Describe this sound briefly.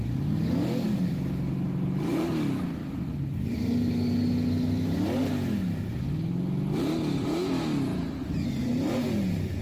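Gasser hot rod's 396 big-block V8 idling and being blipped over and over.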